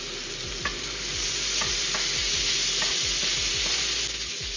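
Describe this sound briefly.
Boneless chicken thighs frying in a pan, sizzling steadily, with sharp taps and scrapes of a utensil stirring them.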